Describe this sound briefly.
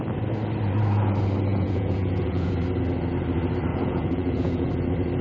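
Motorbike engine running at a fairly steady pitch while riding along, with road noise underneath.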